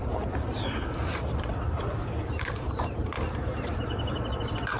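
A few scattered light clicks over a quiet outdoor background, with a short high chirping bird call about four seconds in.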